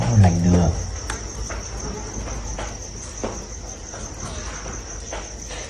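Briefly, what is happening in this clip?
Night insects chirping in a steady, unbroken high trill.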